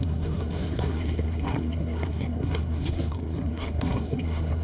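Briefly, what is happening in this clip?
Close chewing and crunching of a lettuce salad, with a fork clicking and scraping in a plastic takeout container, over a steady low hum.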